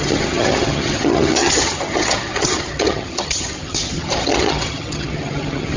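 Irregular sharp metallic clicks and knocks of a torque wrench and socket working on the cylinder head bolts of a Tata Nano engine as they are tightened to torque.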